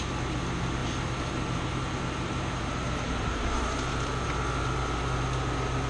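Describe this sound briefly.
Steady fan-like hum, a low drone with a thin steady whine above it.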